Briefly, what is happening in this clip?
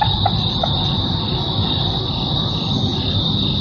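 Insects trilling steadily at a high pitch.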